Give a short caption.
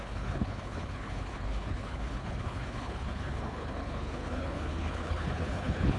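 Caterpillar 906H compact wheel loader's diesel engine running as the machine drives and turns, with a steady low rumble.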